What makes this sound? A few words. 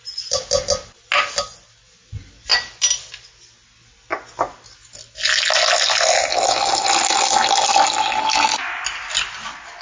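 coffee brewing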